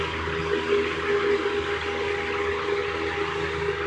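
Steady background hiss with a faint low hum, even throughout.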